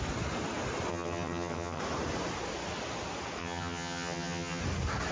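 Sea surf washing steadily on a beach, with wind buffeting the microphone.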